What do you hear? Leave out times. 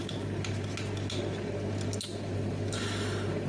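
Someone drinking from a plastic cup: scattered small clicks and handling sounds.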